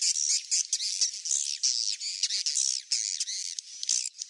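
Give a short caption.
Swiftlets calling: a dense chorus of high, rapid twittering chirps.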